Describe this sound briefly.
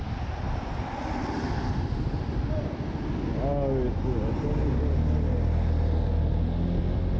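Riding noise from a Honda PCX 125 scooter on wet roads: heavy wind rush on the microphone over the low hum of its small single-cylinder engine and the tyres.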